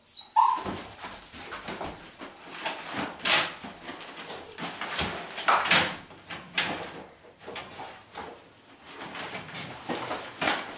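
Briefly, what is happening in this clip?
Dog whining briefly a few times.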